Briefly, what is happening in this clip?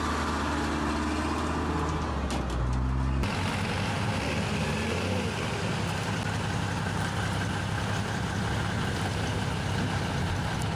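A truck's diesel-type engine running steadily at idle.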